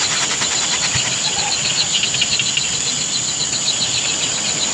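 Insects trilling steadily: a thin high continuous buzz with a rapidly pulsed trill just below it.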